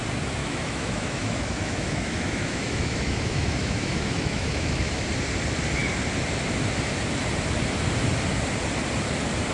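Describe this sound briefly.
Fast mountain river rushing through boulder rapids and small falls: a steady, full rush of whitewater.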